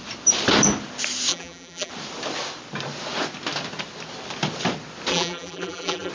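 Soft, irregular footsteps on carpet and handling knocks from a handheld camera being carried through a house, with one sharper knock about half a second in.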